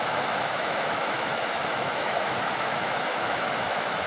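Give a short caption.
Steady rush of a small river flowing over and around boulders.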